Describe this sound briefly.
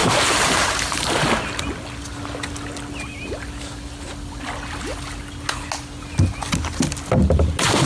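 Splashes of people jumping off a diving board into a swimming pool.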